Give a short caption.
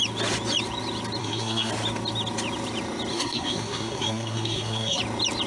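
Newly hatched chicks peeping.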